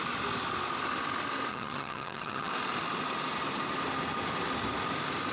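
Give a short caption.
Street traffic with a bus driving past.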